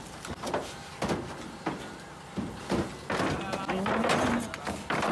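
Irregular knocks and thuds of a bull's hooves on a pickup truck's metal bed and wooden unloading ramp as it is pushed off the truck, the loudest cluster a little past the middle.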